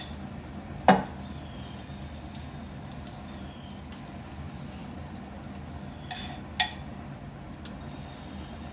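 A metal spoon clinks against the glass batter bowl and the skillet, a few sharp ringing clinks near the start with the loudest about a second in, and a few more near the end. Underneath is a faint steady sizzle from the small pancakes frying in butter.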